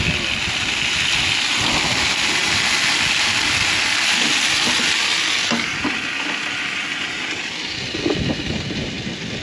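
Meat-and-vegetable kebabs sizzling on a gas barbecue's hot plate. About five and a half seconds in comes a sharp click as the stainless hood is shut, and the sizzle then turns fainter.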